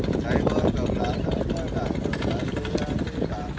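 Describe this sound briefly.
Voices chanting a Buddhist prayer in a steady, unbroken flow, over a continuous low rumble.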